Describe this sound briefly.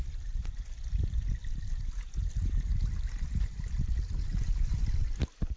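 Spring water trickling and splashing out of a small wooden trough onto stones, over a low, uneven rumble with occasional knocks.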